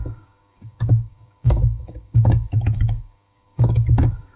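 Typing on a computer keyboard: a few short bursts of keystrokes with brief pauses between them.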